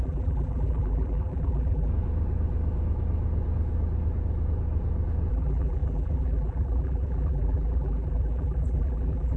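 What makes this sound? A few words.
truck engine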